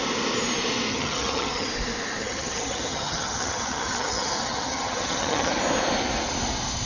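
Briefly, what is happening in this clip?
Model jet turbine engine of a large-scale L-39 Albatros model running on the ground.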